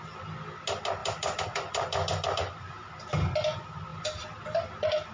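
A spoon tapping and scraping inside a metal mixing bowl to get the last of the cake batter out: a quick run of light clicks, then a louder knock about two and a half seconds in, followed by a few more taps with the bowl ringing briefly.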